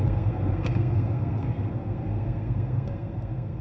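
A steady low mechanical hum with a few faint clicks.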